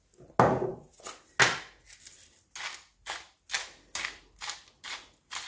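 Hand-twisted salt and pepper mills grinding over a bowl: a run of short crunching strokes, about two or three a second, starting about half a second in.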